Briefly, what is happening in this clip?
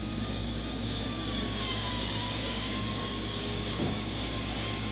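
Cordless screw gun driving a screw through the front splitter into the car's bumper.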